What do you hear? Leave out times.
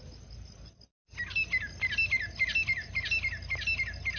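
Female grey francolin calling.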